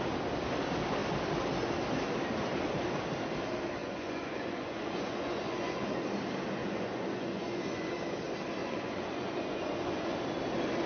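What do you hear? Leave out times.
Empty autorack freight cars of a CSX train rolling past at speed: a steady rumble and rattle of steel wheels on the rails.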